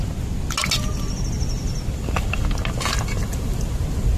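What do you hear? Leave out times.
A steel ladle scooping goat leg soup in a pot: faint wet sloshing with a few sharp knocks of the ladle against the pot.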